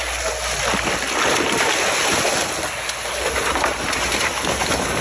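Wind buffeting the microphone over rushing, splashing sea water on a fishing boat's deck: a loud steady hiss that swells for about a second, one and a half seconds in.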